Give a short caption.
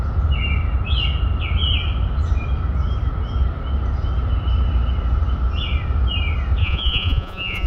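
Steady, even-pitched drone of a periodical cicada chorus.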